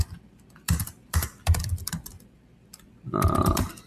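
Typing on a computer keyboard: irregular clusters of keystroke clicks, with a short hum about three seconds in.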